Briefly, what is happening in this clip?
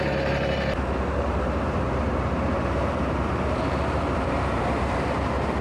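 Diesel engines of large John Deere tractors and a wheel loader running under load while pushing and compacting chopped maize on a silage clamp. The engine sound is steady.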